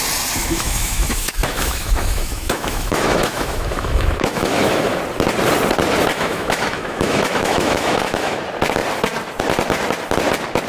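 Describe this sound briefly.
A lit fuse hisses with sparks.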